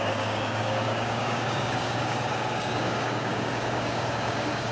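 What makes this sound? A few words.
freight train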